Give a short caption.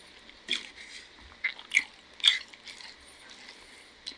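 Close-up eating sounds of rice and curry eaten by hand.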